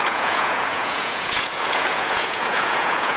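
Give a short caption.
Ice skate blades scraping and cutting across a rink surface as a hockey goalie pushes and shuffles in the crease.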